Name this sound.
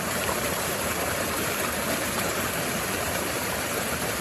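creek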